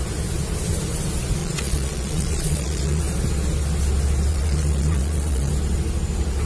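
Wind buffeting the microphone: a loud, steady low rumble with a hiss over it.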